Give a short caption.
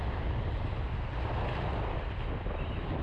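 Strong wind buffeting the microphone, with a low, steady rumble, over the wash of sea waves on a rocky shore.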